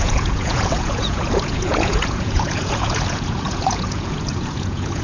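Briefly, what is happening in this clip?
Small wind-driven waves lapping and splashing against a stony lake shore.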